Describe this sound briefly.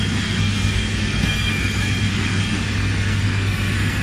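Steady drone of factory machinery, a low hum under a constant wash of noise that does not change.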